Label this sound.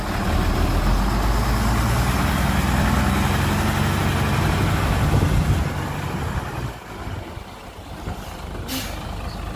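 diesel engine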